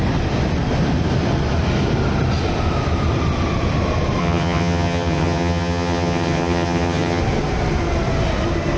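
London Underground tube train pulling into the platform: a loud steady rumble and rush of the cars passing close by, with a motor whine that falls slowly in pitch as the train slows to a stop.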